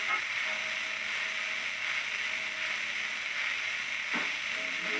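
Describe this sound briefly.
Shellac 78 rpm record playing on a turntable.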